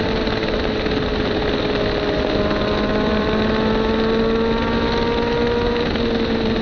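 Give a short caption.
Motorcycle engine running at a steady cruise.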